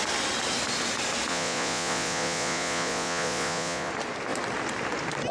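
Audience applauding, a dense even clatter of many hands that thins out about three and a half seconds in and dies down near the end.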